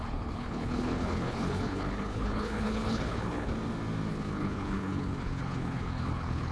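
Ducati Monster 937's V-twin engine pulling hard in second gear, its pitch climbing for a couple of seconds and then dropping back as the throttle eases, with a steady rush of wind and road noise.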